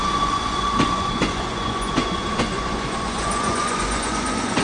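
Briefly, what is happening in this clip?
Two coupled Class 159 diesel multiple units pulling away and passing close by, their Cummins diesel engines running steadily.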